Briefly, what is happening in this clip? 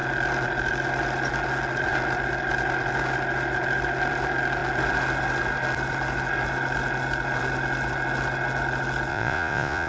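Kubota compact tractor's diesel engine running at a steady speed while the tractor drives along, heard from the operator's seat.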